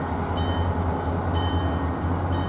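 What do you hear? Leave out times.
Diesel locomotive of a passenger train running with a steady low hum as it creeps slowly toward the camera.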